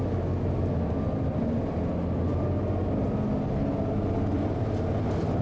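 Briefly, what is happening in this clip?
Volvo B7TL double-decker bus accelerating, heard from the upper deck: a steady low diesel drone, with a whine that climbs slowly in pitch as speed builds.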